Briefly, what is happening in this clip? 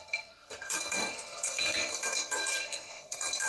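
Draw balls being stirred in a clear glass bowl, clattering and clinking against the glass so that the bowl rings.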